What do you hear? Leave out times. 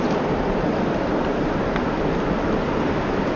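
Steady rushing of flowing river water, even and unbroken.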